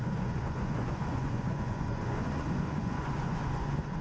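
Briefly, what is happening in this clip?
Mercury Optimax 200 HP two-stroke outboard running steadily at speed as a bass boat planes across open water, with a steady rush of wind and water and a thin, steady whine.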